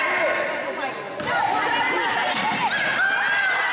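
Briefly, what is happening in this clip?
A basketball being dribbled on a hardwood gym floor, repeated bounces heard under indistinct voices of players and spectators.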